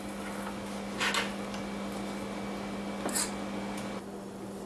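A metal spoon scraping ground pork off the outlet plate of a hand-cranked meat grinder: two short scrapes about two seconds apart.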